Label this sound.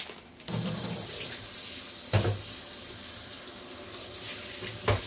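water tap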